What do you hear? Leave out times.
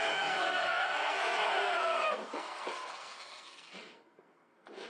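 Corded electric drill with a hole saw cutting through the plastic lid of a small ice chest.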